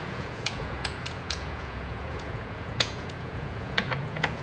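Scattered sharp clicks and light knocks of hand tools and parts being handled, irregular and a few a second at most, the loudest about three seconds in, over a low steady hum.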